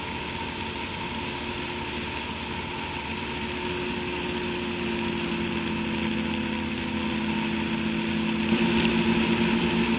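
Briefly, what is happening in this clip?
Motorcycle engine running at road speed.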